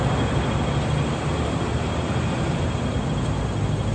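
Steady city street noise: traffic with a low rumble.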